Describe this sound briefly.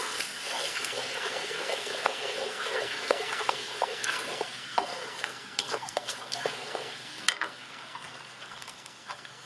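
Sauce sizzling in hot oil in a metal wok, stirred with a wooden spatula.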